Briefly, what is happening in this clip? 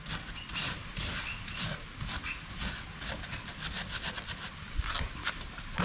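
Stiff hand brush scrubbing sand and residue off the fins of a freshly cast aluminium motorcycle cylinder head.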